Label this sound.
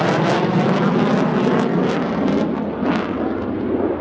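jet engine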